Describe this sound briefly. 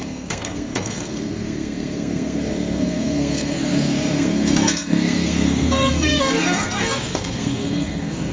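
A motor vehicle engine running close by, with horn toots, over occasional sharp knocks of a blade on a wooden chopping block.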